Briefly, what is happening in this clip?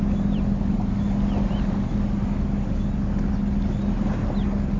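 A vessel's engine running steadily: a constant low hum with an even rumble beneath it.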